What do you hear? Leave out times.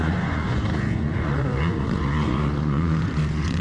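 Motocross dirt bike engines running and revving hard on the track.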